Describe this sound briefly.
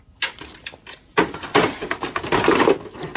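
Plastic LEGO bricks and plates being handled.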